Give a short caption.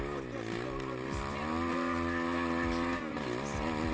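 150 cc pit bike engine running under way, its pitch climbing and dropping again and again with the throttle.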